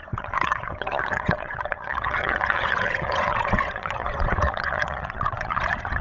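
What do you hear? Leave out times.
Water heard through an action camera on a free-diving spearfisherman.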